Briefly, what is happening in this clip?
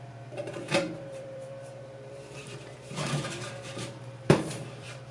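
Sheet-metal stovepipe scraping and clinking as burrs on its cut edges are dressed off.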